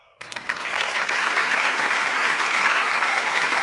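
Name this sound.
applause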